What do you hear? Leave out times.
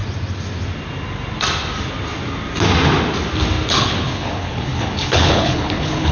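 Badminton rally.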